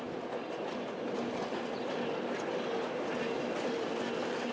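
ČKD T669 diesel-electric locomotive approaching with passenger coaches in tow. Its diesel engine gives a steady hum that grows louder as it nears, with clicking from the wheels on the rail joints.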